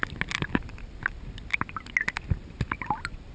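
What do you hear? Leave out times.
Water sloshing and gurgling around a camera dipped in and out of the water beside a boat hull, heard through the camera's waterproof housing, with irregular sharp clicks and knocks throughout.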